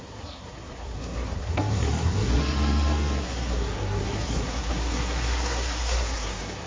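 A heavy van's engine running close by: a deep, steady rumble that swells about one and a half seconds in and eases slightly near the end, typical of a security van drawing up and idling.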